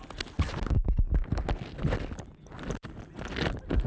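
Football shoulder pads and jersey rubbing and knocking against a body-worn microphone as they are pulled off over the head: irregular scraping and rustling with thuds and low rumble from the jostled mic.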